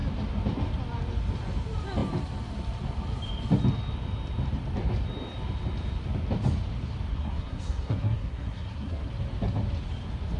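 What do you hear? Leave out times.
Electric commuter train running on the rails, heard from inside the driver's cab.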